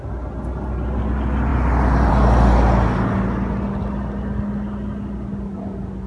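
A car passing by on the road, growing louder to a peak about two and a half seconds in, then fading away.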